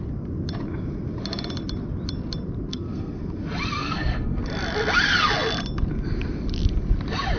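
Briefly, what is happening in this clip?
Fishing reel clicking and rasping.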